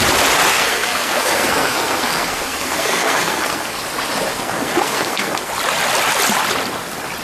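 Water rushing and lapping along the hull of a sailboat under way, with scattered small splashes.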